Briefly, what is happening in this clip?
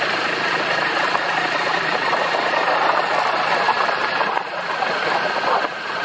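BMW R1200 GS flat-twin motorcycle being ridden along a rough off-road track: a continuous mix of engine and road noise that rises and falls.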